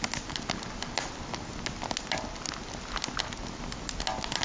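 Wood campfire crackling, with irregular sharp pops and snaps of varying loudness.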